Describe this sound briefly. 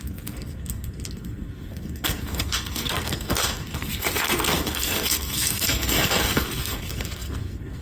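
Plastic shrink-wrap being torn and peeled off a boxed album: a few faint crackles.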